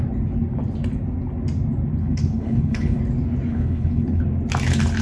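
Biting and chewing a crunchy hard-shell taco: a few scattered crisp crackles, then a dense burst of crunching near the end.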